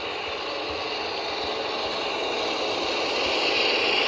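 HO scale model train, a PIKO Southern Pacific Krauss-Maffei ML4000 diesel pulling a string of freight cars, rolling past on the track: a steady running noise of wheels on rail that grows louder as the cars pass closest.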